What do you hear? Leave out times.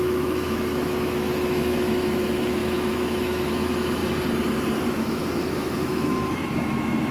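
1996 John Deere 892 ELC excavator's diesel engine running steadily with a held hydraulic tone.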